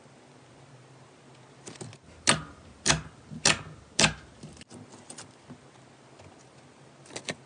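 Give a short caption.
Slime being handled. First it is pressed and pulled through a metal wire-mesh grill, giving bursts of sticky crackling.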